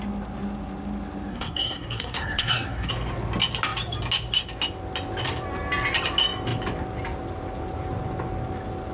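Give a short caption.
Hand-cranked winch of a manually operated railway level-crossing barrier: metal gears and crank clinking and clanking irregularly as the wheel is turned.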